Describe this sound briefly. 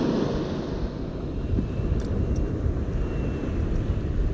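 Surf washing onto a beach, with wind rumbling on the microphone.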